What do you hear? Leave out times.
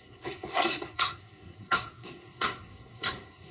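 A metal spoon knocking and scraping against the inside of an aluminium pressure cooker as cooked mutton is broken into small pieces.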